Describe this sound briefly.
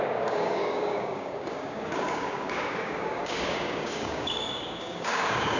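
Sports-hall din between badminton rallies.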